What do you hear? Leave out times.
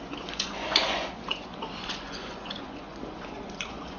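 Two people eating steamed egg momo dumplings up close: wet chewing and biting, with a few sharp clicks of forks against plates.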